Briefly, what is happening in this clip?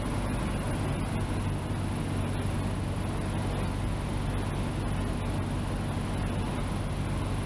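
Cessna 172's piston engine and propeller droning steadily as heard inside the cabin, with rushing airflow noise.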